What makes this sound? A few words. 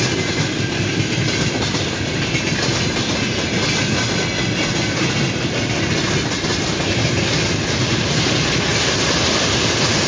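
freight train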